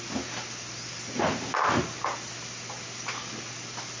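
A few knocks and clatters of kitchen items being handled and put away, the loudest a sharp knock just under two seconds in, over a faint steady hum.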